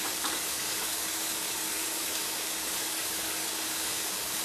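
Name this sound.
frying pan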